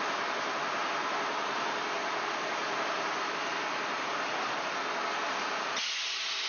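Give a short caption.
PET bottle blow moulding machine running with a steady mechanical hum and hiss.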